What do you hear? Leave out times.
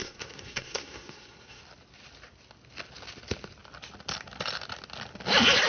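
Hands handling plastic toy cases and a zippered fabric pouch: scattered clicks, knocks and rustles.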